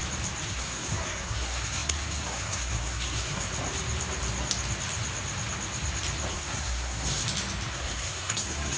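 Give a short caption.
Light rain falling steadily.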